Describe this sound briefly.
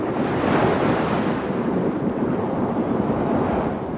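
Sea water rushing and splashing, with wind buffeting the microphone.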